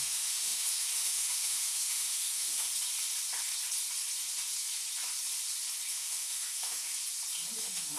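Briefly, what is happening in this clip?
Food sizzling in pans on a kitchen stovetop: a steady frying hiss with faint crackles.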